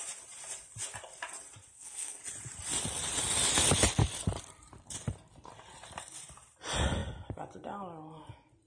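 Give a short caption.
Rustling and crinkling of packaging and a plastic bag close to a phone microphone, with scattered knocks as things are handled.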